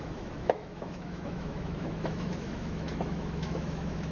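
Metal tongs clinking against noodle strainer baskets in a large aluminium stockpot of boiling water: a few sharp clinks, the loudest a little under a second in, over a steady low hum.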